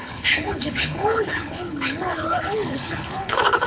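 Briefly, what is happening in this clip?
People's voices talking in the background.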